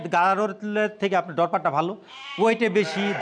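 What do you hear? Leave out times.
Sheep bleating in the pen, with a man talking over them.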